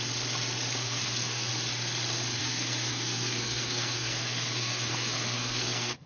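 Tap water running steadily into a stainless steel sink as an etched knife blade is rinsed, an even hiss with a low hum under it that cuts off suddenly about six seconds in.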